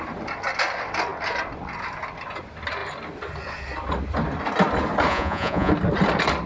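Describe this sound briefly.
Excavator working rocky ground: dense, irregular metal clanking, scraping and clattering of stones.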